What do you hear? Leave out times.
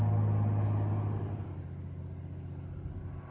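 Single-engine floatplane taking off from a lake.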